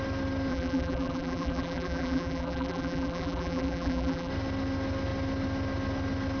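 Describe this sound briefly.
Amtrak Amfleet passenger coaches rolling past close by: a steady, loud rumble of wheels on rail with a steady hum over it.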